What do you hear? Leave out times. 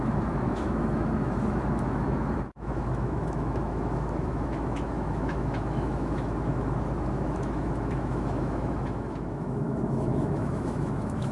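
Steady roar of an Airbus A330-300 airliner cabin in cruise flight: engine and airflow noise, heaviest in the low range.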